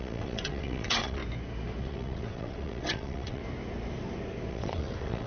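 Screwdriver prying the plastic terminal cover off a hermetic compressor: a few sharp clicks and knocks, the loudest about a second in. Under it a steady low machinery hum.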